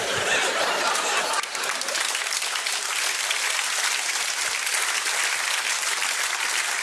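Studio audience applauding, louder for about the first second and a half, then a steady clapping.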